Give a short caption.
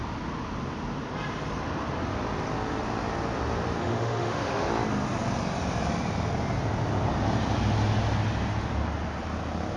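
Road traffic heard through a smartphone's microphone: cars driving past one after another, each engine rising and falling in pitch as it passes, over a steady traffic noise.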